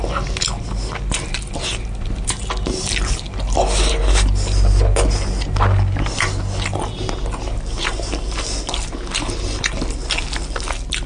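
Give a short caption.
Close-miked eating sounds of a person eating chicken curry and rice by hand: chewing, biting and crunching, with many short wet clicks and a few louder bites.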